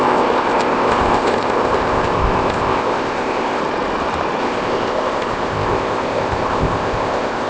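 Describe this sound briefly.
Steady rushing hiss of a portable gas camping stove burning in strong wind.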